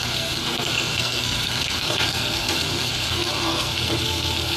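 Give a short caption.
Chopped rotisserie chicken frying in a nonstick pan: a steady sizzle, with a few light clicks scattered through it.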